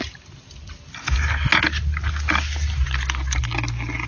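Knocks and wet rustling in a plastic bucket of live catfish and eels, with two sharp knocks about a second and a half and two and a half seconds in. A steady low rumble sets in after about a second.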